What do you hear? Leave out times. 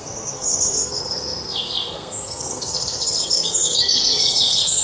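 Many birds chirping and calling, with several fast rattling trills, over a steady low background hiss.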